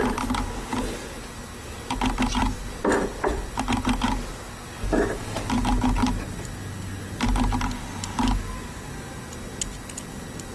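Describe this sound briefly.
Scattered small clicks, taps and knocks of a screwdriver and metal and plastic carburettor parts as a 50cc scooter carburettor is worked loose and handled, with a few sharper knocks among them.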